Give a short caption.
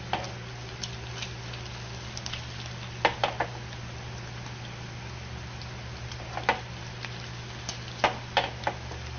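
Sausages frying in hot oil in a pan: a steady sizzle broken by scattered sharp pops and crackles of spitting fat.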